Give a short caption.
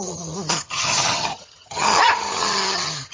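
A small dog growling and snarling in long bouts that rise and fall in pitch, broken by short pauses.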